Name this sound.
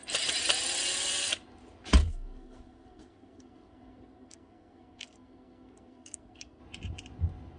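power driver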